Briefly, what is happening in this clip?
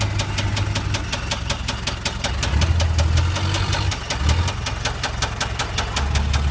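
Allis-Chalmers lift truck's four-cylinder turbo diesel idling with a steady, even firing rhythm.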